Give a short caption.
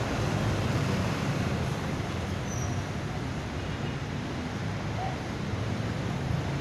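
Road traffic noise.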